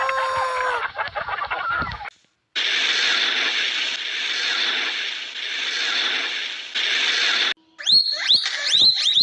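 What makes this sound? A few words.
sheep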